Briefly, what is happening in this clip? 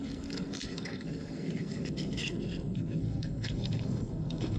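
Scattered small clicks and scrapes of metal pliers working a hook out of a fish's mouth.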